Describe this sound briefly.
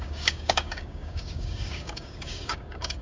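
Long-handled snow brush and scraper clearing snow off a pickup truck, a scatter of irregular scrapes, brushes and light taps against the body and glass.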